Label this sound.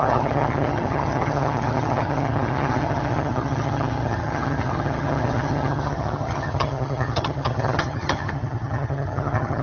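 engine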